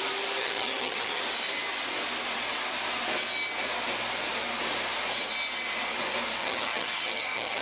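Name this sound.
table saw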